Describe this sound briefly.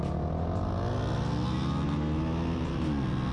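Yamaha YZF-R125's single-cylinder four-stroke engine pulling away from a stop.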